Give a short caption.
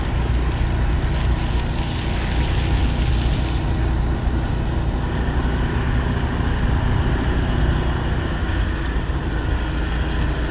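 Steady rumble of a vehicle on the move: engine and road noise, even throughout.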